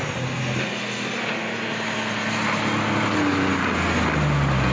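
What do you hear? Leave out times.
Off-road 4x4's engine revving, its pitch rising and falling repeatedly.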